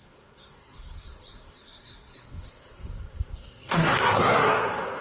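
A single rifle shot from a J. P. Sauer und Sohn single-shot break-action stalking rifle firing a black-powder 11 mm Mauser cartridge, about three and a half seconds in. A long echo dies away over the next two seconds.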